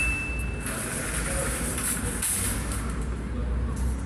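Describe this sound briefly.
Metal shopping carts clattering and knocking as a child drags one out of a row of nested carts, a few sharp knocks over a low wind rumble on the microphone.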